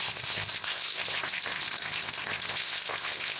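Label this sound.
tit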